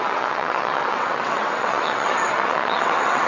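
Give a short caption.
A steady rushing noise that slowly grows a little louder.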